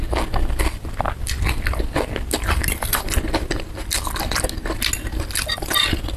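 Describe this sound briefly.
Close-miked mouth sounds of eating rice vermicelli noodles, crunchy bean sprouts and mustard greens from a spicy beef meatball soup: chewing and slurping with many small crisp clicks.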